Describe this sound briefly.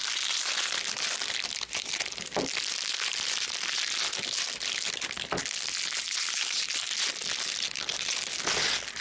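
Foil wrappers of 2022 Bowman Draft Jumbo trading-card packs crinkling and tearing as pack after pack is opened by hand.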